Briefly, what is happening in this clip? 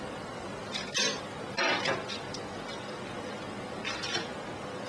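Scattered light clinks and taps of a kitchen knife on hard kitchen surfaces while baguette dough is scored.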